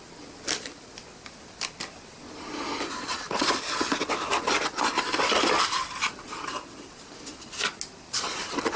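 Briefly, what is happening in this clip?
Cardboard box and bubble-wrap packaging being handled and unpacked by hand.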